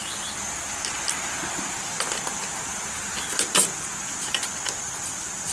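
A few short, light clicks and taps, the loudest a close pair a little under four seconds in, over a steady high-pitched hiss of outdoor background.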